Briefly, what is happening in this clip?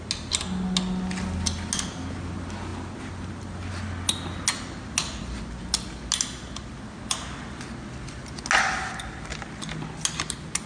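A wrench clicking and ticking against the bolts of an e-bike's handlebar stem clamp as they are tightened. The clicks are sharp and come at irregular intervals.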